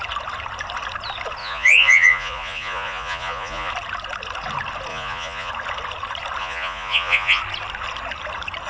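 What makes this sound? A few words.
thrush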